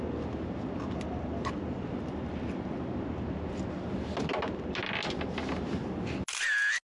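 Steady wind and water noise around an open boat, with a quick run of sharp clicks and rattles about halfway through as a freshly caught red drum is handled and unhooked. Near the end a short loud burst, then the sound cuts off abruptly.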